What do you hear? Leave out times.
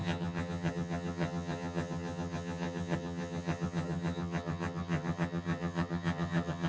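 Case steam traction engine running under way, its exhaust chuffing in a fast, even beat with mechanical clatter from its running gear.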